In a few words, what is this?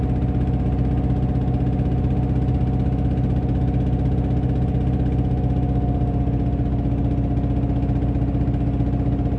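boat engine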